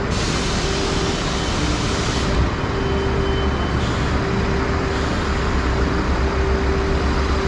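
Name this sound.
truck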